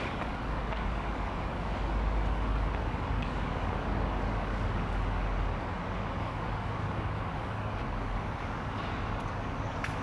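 Steady vehicle and traffic noise with a low engine rumble, heaviest in the first half, and a few light clicks.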